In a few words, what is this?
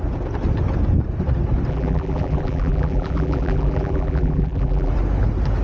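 steam train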